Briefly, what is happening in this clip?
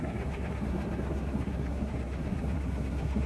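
1972 Ford F-350 wrecker's engine idling steadily.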